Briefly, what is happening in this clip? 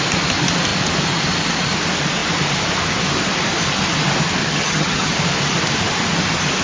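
Open wood fire burning under meat cooking on a flat stone.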